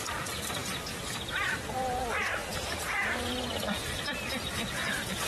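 Irish wolfhounds whining and yelping in excitement, a string of short calls that slide up and down in pitch, with a few lower moaning sounds among them.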